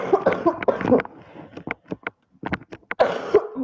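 A person coughing in two bouts: one in the first second, another about three seconds in.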